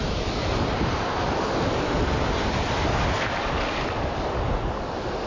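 Sea surf breaking and washing through the shallows, with wind buffeting the microphone.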